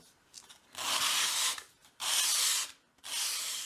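Three long strokes of a small wooden strip rubbed edge-down across a sheet of sandpaper, bevelling its front edge.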